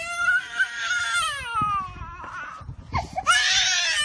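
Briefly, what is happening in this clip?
A toddler crying: long, high-pitched wailing cries.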